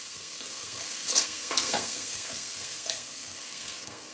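Onion masala with freshly added chilli powder sizzling in hot oil in an aluminium pressure cooker. It is stirred with a metal spoon, giving a few short scrapes about one to one and a half seconds in.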